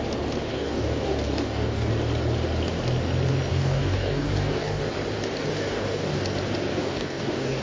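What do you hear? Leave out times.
G scale model freight train with steel wheels rolling past, a steady rumble with fine clicking over the rail joints.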